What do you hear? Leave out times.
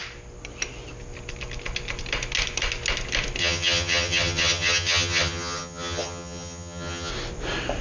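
Hand ratchet clicking on the main bearing cap bolts of an upside-down V8 engine block, with scattered metal clinks of tools and caps.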